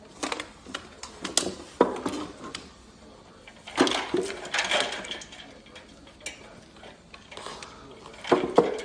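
Ice cubes clinking and rattling in a stainless-steel bowl of water as a puppy noses into it, in irregular bursts of short knocks against the metal. The rattling is busiest about three and a half to four and a half seconds in.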